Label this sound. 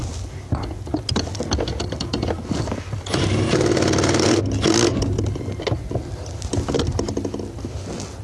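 power drill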